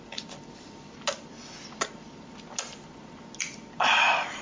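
Exaggerated ASMR-style mouth sounds close to the microphone: four sharp clicks spaced a little under a second apart, then a loud breathy rush for under a second near the end.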